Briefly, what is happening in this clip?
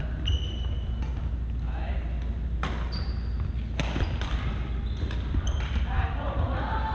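Badminton rally.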